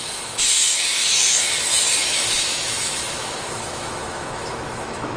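High-pressure air hissing out through the bleed valve of a PCP tank's fill adapter, bleeding the fill line after the tank has been filled to 3000 PSI. It starts suddenly about half a second in and fades over the following seconds, with a low rumble underneath.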